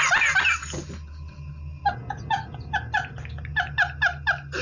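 A man laughing hard: a run of laughs that trails off about a second in, then after a short lull a quick string of about a dozen short 'ha' bursts, over a steady low hum.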